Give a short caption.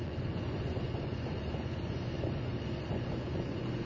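Cruiser motorcycle's engine running at a steady cruising speed, heard from the handlebars as an even low drone over road noise.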